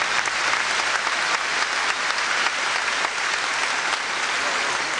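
Audience applauding, a steady clatter of many hands.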